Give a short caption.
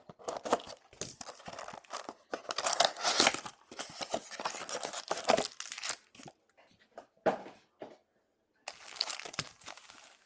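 Foil and plastic trading-card pack wrappers being torn open and crinkled by hand. It starts as lighter rustling.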